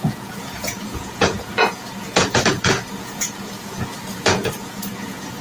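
Cooking utensils knocking and clicking against a nonstick frying pan on a glass-top stove: a series of short, sharp clicks, bunched together about two to two and a half seconds in.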